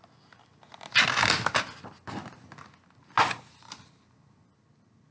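A picture-book page being turned by hand: a second or so of paper rustling, then a sharp papery snap about halfway through as the page comes down, with a little handling after.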